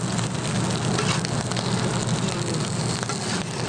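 Egg, ham and bread frying on a hot flat-top griddle, a steady crackling sizzle, with a few clicks and scrapes of a metal spatula against the griddle.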